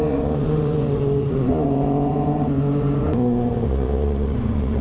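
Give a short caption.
Motorcycle engine running on the road.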